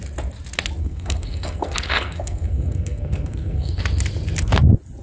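Brush fire burning fiercely in an open-topped steel flame-cap biochar kiln: a low steady roar with frequent crackles and pops. A louder burst comes about four and a half seconds in, then the roar cuts off suddenly, leaving only faint crackle.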